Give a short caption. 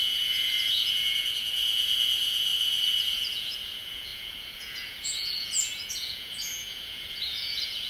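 A steady, high-pitched chorus of insects, with a few short bird chirps here and there.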